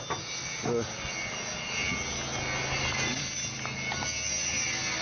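Power saw cutting wood: a steady cutting noise with a low motor hum underneath.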